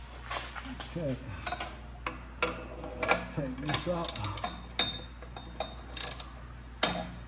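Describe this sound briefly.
Ratchet wrench with a deep 15 mm socket clicking in irregular runs, with metal taps and ticks, as it tightens the exhaust ball-flange nuts on a catalytic converter.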